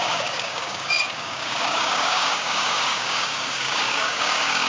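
Quad bike (ATV) engines running and revving, the sound swelling and easing as the quads ride the off-road track.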